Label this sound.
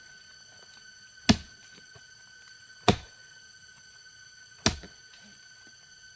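digging tool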